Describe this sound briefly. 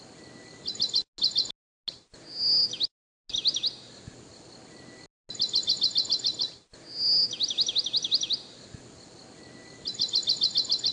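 Bird-like chirping.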